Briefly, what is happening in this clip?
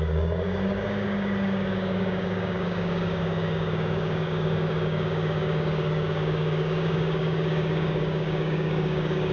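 John Deere 8530 tractor's six-cylinder diesel engine working steadily under load as it pulls a seven-furrow plough through the soil.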